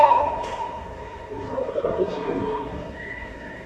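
The last sung note of an operatic phrase dies away in the theatre's reverberation in the first half second. A quieter stretch follows with faint, wavering voice sounds.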